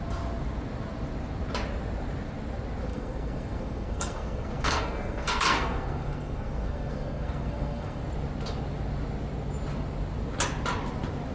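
Outdoor city ambience: a steady low rumble of distant traffic, with a few sharp clacks, the loudest about halfway through and a quick run of three near the end.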